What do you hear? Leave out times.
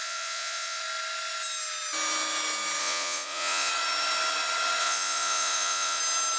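Benchtop thickness planer with a shop vacuum attached, running in several steady stretches of machine whine as rough-sawn red cedar boards are planed smooth.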